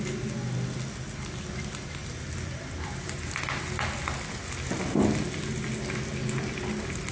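Oil sizzling in a frying pan as mustard and cumin seeds are tempered with curry leaves, green chillies and garlic, stirred with a silicone spatula. A few sharp pops near the middle are the mustard seeds starting to crackle. A single louder knock comes a little after them.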